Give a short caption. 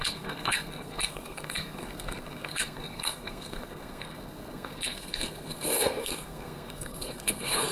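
Close-miked chewing and mouth noises of a person eating braised pork belly: many short smacking clicks, with now and then a louder, longer mouth noise.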